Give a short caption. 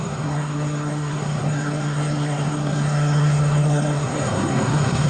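A Class 66 diesel locomotive's two-stroke V12 engine hums steadily and grows louder as it propels a rake of empty cement tank wagons past, their wheels rolling on the track.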